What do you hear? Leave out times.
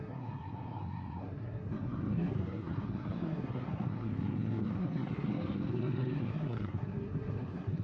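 Tank wagons of a freight train rumbling over the rails, with a level-crossing warning signal sounding two alternating notes over and over.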